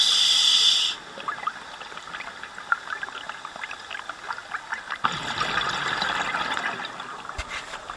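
Scuba diver breathing underwater through a regulator: a hiss of inhaled air for about a second, then faint crackling, then a burst of exhaled bubbles burbling for about three seconds. The sound cuts off suddenly near the end.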